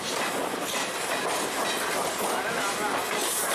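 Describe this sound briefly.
Train wheels running on the rails and clattering over rail joints, heard through the open doorway of a moving suburban train with a coach-hauled train on the parallel track.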